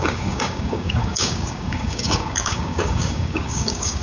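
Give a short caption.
Close mouth sounds of a person chewing a bacon, egg and cheese biscuit sandwich: faint wet clicks and smacks.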